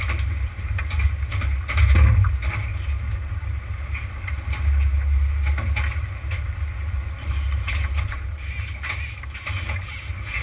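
Boat at sea: a steady low rumble with scattered knocks and clicks, and one louder thump about two seconds in.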